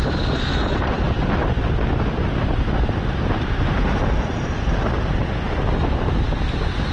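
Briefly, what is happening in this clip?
Wind buffeting the microphone of a camera carried on a bicycle at racing speed: a loud, steady rush, heaviest in the low rumble.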